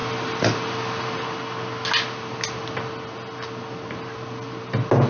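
A few light clicks and knocks from a TS100 soldering iron, its cable and a USB-C power bank being handled and set down on a silicone work mat, with one louder knock near the end. A faint steady hum runs underneath.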